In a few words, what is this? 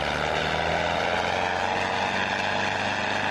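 tractor engine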